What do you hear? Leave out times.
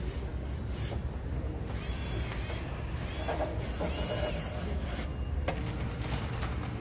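Cordless drill-driver running in several short bursts, its motor whine rising and falling as it drives screws into a sheet-metal enclosure and mounting bracket. A few sharp knocks of metal parts are heard in between, over a steady low hum.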